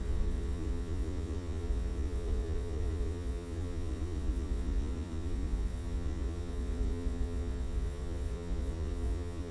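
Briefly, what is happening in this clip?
Steady hum and faint electrical whine of a dashcam recording inside a moving car's cabin, with a low engine drone that shifts slowly in pitch.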